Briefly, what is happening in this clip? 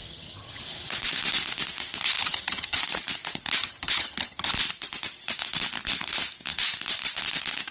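Diamond Fireworks mini fountain burning.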